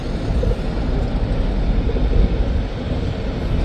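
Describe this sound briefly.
Low, uneven outdoor rumble, with the marine VHF radio silent between transmissions.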